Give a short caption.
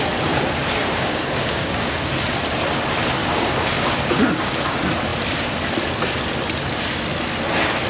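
Shaking table (gravity concentrator) running with ore being separated: wash water and slurry flow and splash across the shaking deck in a steady, rain-like hiss, with a few faint ticks.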